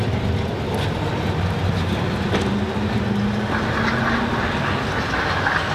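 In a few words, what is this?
tram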